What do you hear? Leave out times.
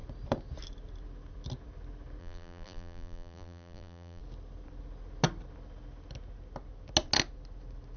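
Small sharp clicks and taps of a precision screwdriver and a plastic pry tool against the screws and plastic housing of a Samsung Galaxy S24's lower loudspeaker module as it is unscrewed and pried out.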